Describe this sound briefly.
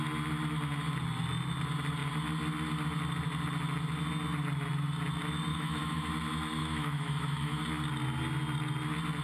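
Quadcopter's electric motors and propellers, heard close from its onboard camera, spin up suddenly with a short rising whine and run steadily on the ground.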